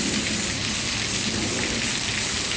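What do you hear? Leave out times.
Steady rush of water running over rocks into a pool, an even hiss that does not change, with faint wet crunching from an Asian small-clawed otter chewing a frog.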